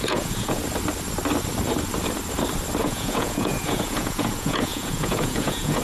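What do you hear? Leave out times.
Scattered small clicks and taps of a screw and washer being handled on a Phillips screwdriver's tip, over a steady low rumble.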